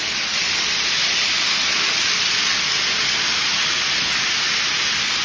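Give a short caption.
A steady, even hiss that does not change throughout.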